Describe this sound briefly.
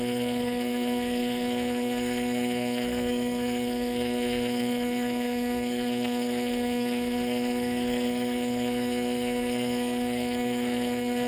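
RC model plane's motor and propeller heard from on board, running at a steady, high, humming pitch.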